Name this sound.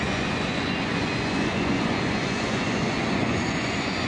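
jet engine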